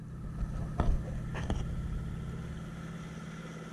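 Outboard motor of an inflatable rubber boat running steadily under way, with two brief knocks a little over a second in.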